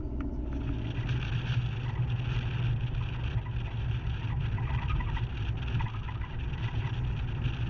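Vehicle driving at road speed on a sealed road, heard from a camera mounted outside on the bonnet: a steady low rumble of engine, tyres and wind.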